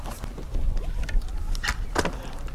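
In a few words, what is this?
fish splashing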